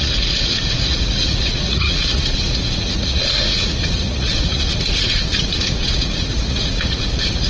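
Bearded pigs and their piglets rustling and rooting through dry leaf litter, with small scattered crackles and a low thump about one and a half seconds in, over a steady high hiss.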